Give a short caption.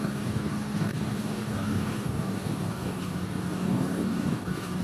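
Motorcycle engine running at road speed, heard from a helmet-mounted camera under heavy wind noise.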